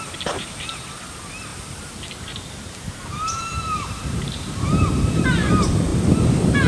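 Wild birds calling: repeated short arched calls and quick falling chirp series. A low rumble comes in about four and a half seconds in and grows louder.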